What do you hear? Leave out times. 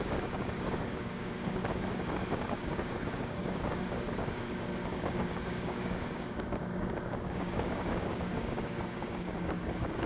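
Snowmobile engine running at a steady pitch under way, heard from the machine itself.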